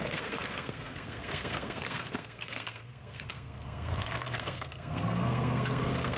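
Armored Chevrolet Suburban's engine running as the SUV drives through brush and smashes into a small wooden shed, with wood and branches cracking and crunching throughout. The engine gets louder about five seconds in.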